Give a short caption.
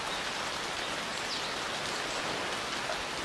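Steady, even rainfall.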